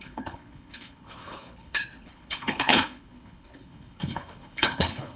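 Spoon and chopsticks clinking and knocking against ceramic bowls and plates, a handful of short, scattered clinks with a brief ring on some.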